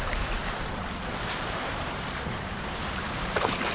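Wind buffeting the microphone over shallow water lapping around a wading angler, with a brief splash near the end as a hooked snook leaps clear of the surface.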